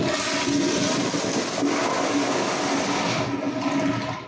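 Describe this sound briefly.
Vintage 1970s Kohler Kingston wall-hung toilet flushing through its push-button flushometer valve.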